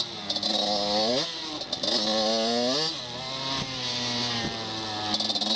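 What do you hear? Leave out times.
Kawasaki KX125's 125 cc two-stroke single-cylinder engine revving hard while racing, its pitch climbing and dropping over and over as the rider accelerates, shifts and chops the throttle, with a few brief drops in loudness. A steady rush of wind runs over it.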